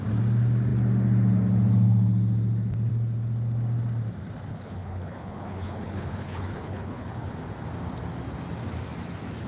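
A motor vehicle engine drones steadily and low for about four seconds, then drops away abruptly, leaving a steady wash of road traffic noise.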